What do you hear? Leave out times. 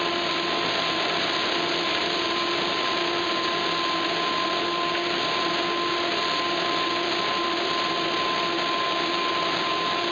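Corrugated board production line (corrugator) running: a constant mechanical rush with a steady hum and a thin, steady high whine over it.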